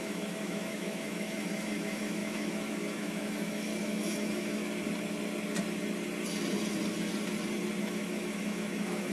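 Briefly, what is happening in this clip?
Small benchtop metal lathe running steadily with its chuck spinning while a boring tool cuts a deeper bearing seat into a fishing reel's rotor nut.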